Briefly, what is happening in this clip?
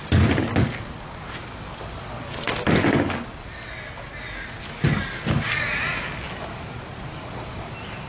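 Stunt scooter being ridden and landed on a plywood board during trick attempts: a scattered series of sharp knocks and clattering bangs from the deck and wheels hitting the wood.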